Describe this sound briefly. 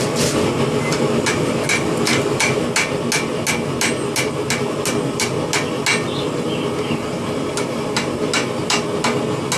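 Hand hammer doing repoussé work on a sheet-steel acanthus leaf over a stake. First comes a long run of light, quick taps.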